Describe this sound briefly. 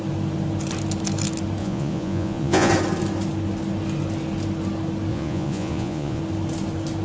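A steady appliance hum with a constant low tone runs over a boiling stockpot. A few sharp clicks and knocks cut in.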